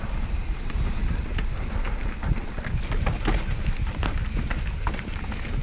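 Mountain bike riding down a dirt trail: wind rumbling on the microphone, with frequent sharp clicks and rattles from the bike and tyres over the rough ground.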